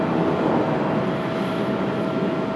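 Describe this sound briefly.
Airbus A320-200 twin jet engines at takeoff thrust as the airliner lifts off and climbs out.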